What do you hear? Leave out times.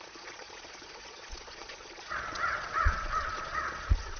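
Male ruffed grouse drumming.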